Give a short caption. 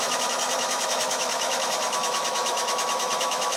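Electric domestic sewing machine stitching a seam, running steadily at an even speed with its rapid needle strokes.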